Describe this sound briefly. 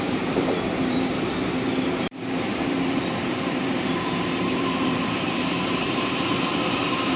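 Taiwan Railway EMU600 electric multiple unit pulling out of the station: a steady running noise, with a motor whine rising in pitch as it picks up speed.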